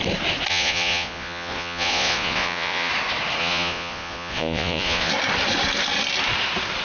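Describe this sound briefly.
Water sloshing and splashing as a metal detector and sand scoop are worked in shallow water, with several louder bursts of splashing and a few sharp clinks and rattles from the scoop's contents.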